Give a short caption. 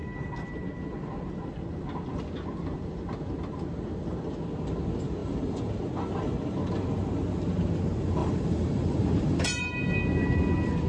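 Vintage electric tram no. 520 running on street track as it approaches and passes close by, its running noise growing louder.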